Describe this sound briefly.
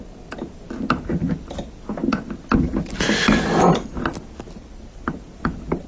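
Light clicks and taps of hands working the linkage of a removed Honda CBR1000RR throttle body.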